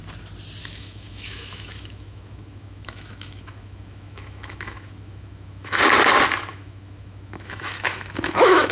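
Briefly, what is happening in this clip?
Plastic cases and packaging being handled and opened over a tray of slime.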